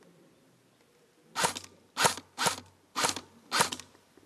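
Airsoft gun firing single shots: six sharp cracks starting nearly one and a half seconds in, about half a second apart.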